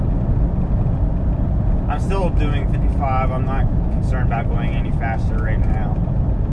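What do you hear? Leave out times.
Steady low engine and road drone inside a semi-truck cab cruising at highway speed.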